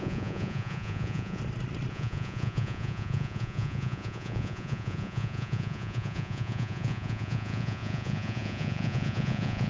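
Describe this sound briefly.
Suzuki RG400 Gamma's two-stroke square-four engine idling steadily, a newly assembled bike running well.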